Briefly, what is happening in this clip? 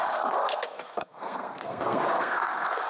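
Skateboard wheels rolling on smooth concrete, the roar swelling and fading as the board carves through the bowl and transitions. Several sharp clacks of the board cut through it at points.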